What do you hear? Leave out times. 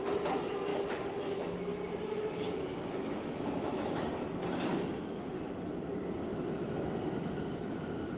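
Subway train pulling out of a station.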